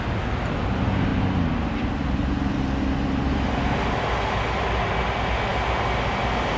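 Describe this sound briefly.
Construction site machinery: a steady low engine rumble with scattered sharp knocks of steel work.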